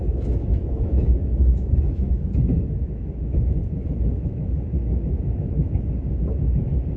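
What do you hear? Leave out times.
Mugunghwa-ho passenger train running along the line: a steady, even rumble of wheels on rails, with a few faint clicks now and then.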